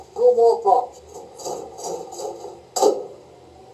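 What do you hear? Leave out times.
Clark TK50E sound board in a Heng Long RC Pershing tank playing its effects through the tank's small speaker.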